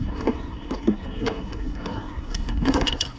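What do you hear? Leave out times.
Gear being handled aboard a plastic fishing kayak: scattered clicks and knocks of metal clips and hardware against the hull.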